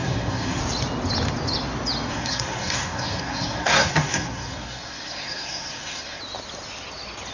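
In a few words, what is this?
ambience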